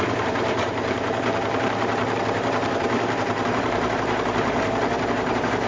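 Electric sewing machine running steadily at speed, stitching a knit t-shirt as the fabric is fed under the foot, with a fast, even stitching rhythm.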